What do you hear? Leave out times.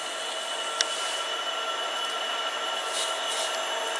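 Freightliner Class 66 diesel-electric locomotive approaching, its sound growing steadily louder, with a steady high whine over the running noise.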